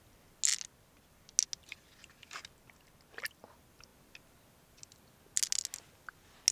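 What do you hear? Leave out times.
Irregular crisp crunches and clicks of a mussel shell being worked open and scraped, in short runs with single clicks between.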